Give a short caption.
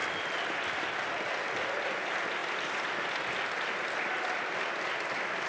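Standing ovation from a large legislative audience: dense, sustained applause of many people clapping, steady in level throughout.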